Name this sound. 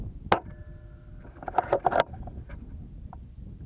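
air rifle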